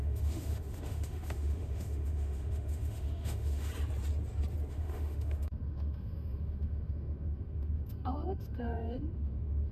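Steady low rumble of an idling car, heard inside the cabin, with light rustling of paper takeout packaging. A short voiced sound that rises and falls comes near the end.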